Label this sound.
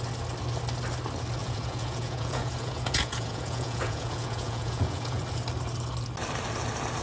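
frying food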